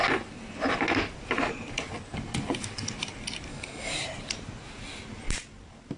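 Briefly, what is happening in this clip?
Small LaQ plastic building pieces being handled and pressed together, making scattered light clicks and rustles.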